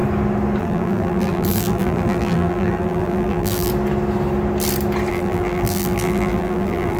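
A steady hum throughout, with short high rasps every one to two seconds: a ratchet wrench being worked back and forth to turn a motorcycle engine over by hand.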